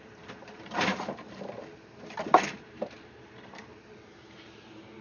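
Handling noises at a repair bench: a rustle about a second in, a louder clattering knock about two and a half seconds in, then a couple of small clicks.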